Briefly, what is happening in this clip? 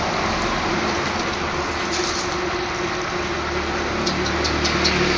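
Water from a hose running and splashing on a dog's coat and the floor as it is washed, over a steady low hum.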